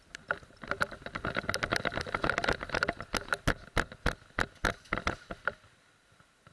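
Running footsteps on a concrete floor, with gear rattling and knocking against a body-worn camera. The thuds come irregularly, about three to five a second, for some five seconds, then stop.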